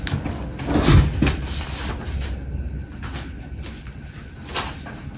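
A person settling into a canvas sling chair and handling a book: one louder thump about half a second in, then a few light knocks and rustles as the book is picked up and opened.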